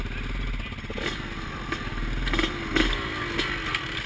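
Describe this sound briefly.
Dirt bike engines idling and revving close by, the nearest being a KTM 450 XC-F's four-stroke single, with the pitch rising and falling as the throttle is blipped.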